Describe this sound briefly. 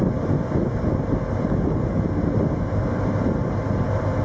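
A heavy engine running steadily, a low rumble with a steady hum.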